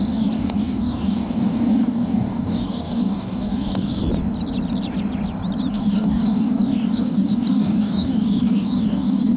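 Continuous high twittering birdsong over a steady low rumble, with one faint click about four seconds in.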